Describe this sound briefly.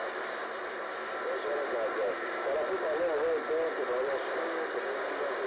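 A distant station's voice coming in over a CB radio, buried in heavy static and noise, its pitch wavering and the words hard to make out.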